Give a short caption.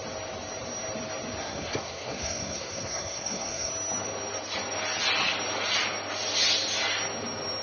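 A steady mechanical drone with a thin high whine runs throughout.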